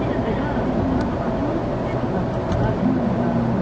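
Steady road and engine rumble inside a moving car's cabin, with a voice talking over it.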